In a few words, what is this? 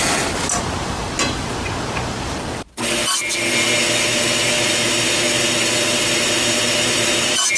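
table saw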